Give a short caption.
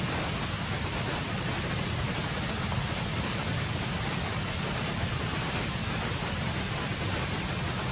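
Steady, high-pitched drone of insects over a constant background hiss, with a few faint clicks.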